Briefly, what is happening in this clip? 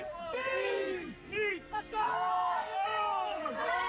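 Many voices shouting at once: ultimate frisbee players on the sideline yelling calls to teammates on the field. The short calls rise and fall in pitch and overlap with no pause.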